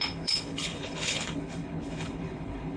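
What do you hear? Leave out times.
Metal spoon clinking and scraping as it scoops marinade and spreads it over whole sea bass: scattered sharp clinks.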